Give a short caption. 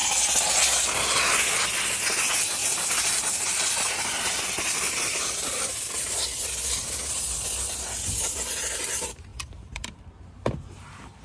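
Handheld steam cleaner jetting steam onto a car dashboard and air vents.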